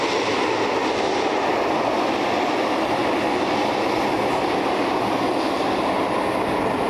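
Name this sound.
turboprop airliner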